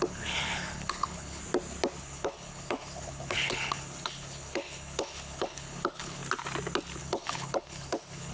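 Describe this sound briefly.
A hand-held stone knocking on a raw oyster shell to crack it open.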